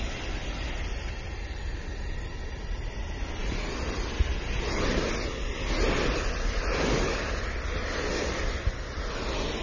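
Low-pressure softwash spray of cleaning solution striking a corrugated metal roof: a steady hissing wash that swells louder a few times in the second half.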